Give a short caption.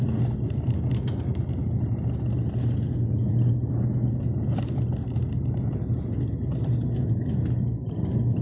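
Airliner cabin during the takeoff run, heard from a window seat over the wing.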